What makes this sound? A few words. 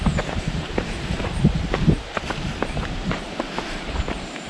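footsteps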